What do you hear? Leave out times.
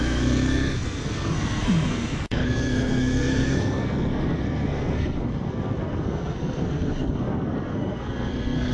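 Motorcycle under way, likely the rider's Honda CBR250R single-cylinder engine, running steadily with wind rush.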